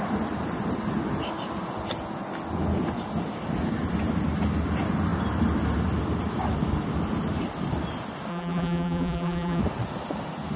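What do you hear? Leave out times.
Steady, high-pitched insect chorus, one unbroken band of sound with no pulsing. A low rumbling noise runs underneath.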